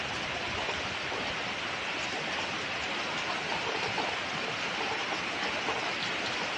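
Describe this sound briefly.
Steady rain falling on a wet paved road, grass and trees: an even, constant hiss of drops with small pattering ticks.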